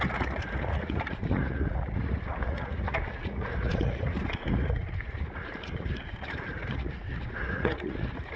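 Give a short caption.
Wind buffeting a moving GoPro's microphone in a steady low rumble, with scattered clicks and rattles throughout.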